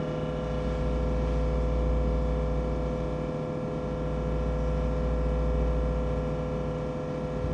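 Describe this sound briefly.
A steady background hum made of several steady tones.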